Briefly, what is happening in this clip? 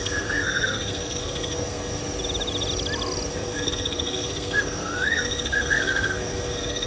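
Night chorus of insects and other animals in the bush.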